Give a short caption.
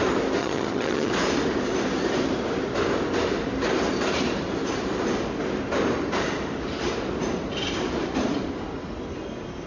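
Bombardier R62A subway train running past the platform and out of the station: a steady rumble with a rapid clickety-clack of wheels over rail joints.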